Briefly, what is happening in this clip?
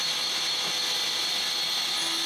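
CNC lathe machining a brass part: a steady high-pitched whine over a hiss of cutting and spindle noise.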